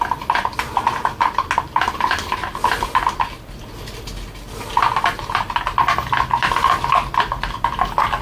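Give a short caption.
Thin stick scratching and scraping rapidly in a slot in a plastic container lid.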